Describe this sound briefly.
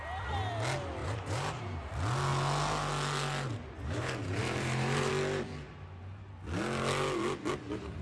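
Monster truck's supercharged V8 engine revving hard through a freestyle run: pitch swinging up and down.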